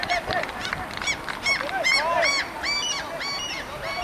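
A group of birds calling: short rise-and-fall calls, about three a second, overlapping at more than one pitch.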